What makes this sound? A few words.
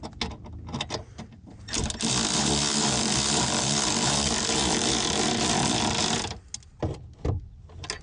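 power drill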